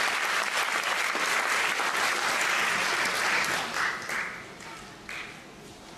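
Audience applauding, then dying away about four and a half seconds in to scattered claps and a low background.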